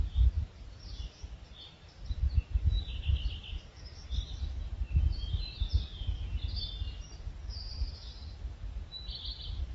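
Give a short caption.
Several songbirds singing in short, high chirping phrases across the whole stretch, with no one species standing out. Underneath them runs a low, irregular, gusty rumble of wind noise that surges louder than the birdsong.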